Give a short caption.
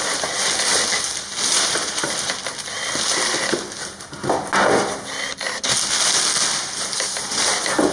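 Clear plastic packaging bag crinkling and rustling in uneven bursts as it is cut open and pulled off a foam model-plane fuselage.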